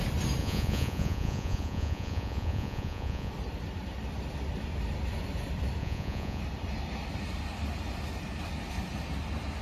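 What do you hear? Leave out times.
Freight train of BOXNHL open wagons rolling past close by.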